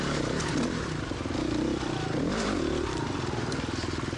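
Gas Gas 350 enduro dirt bike's four-stroke engine heard close from the bike, revving up and down in bursts of throttle as it picks through rocks, with short knocks of the tyres hitting rock.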